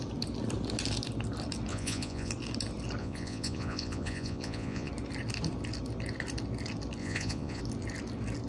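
A cat chewing raw quail meat taken from fingers: faint, irregular wet smacking and clicking of teeth, with a few sharper clicks.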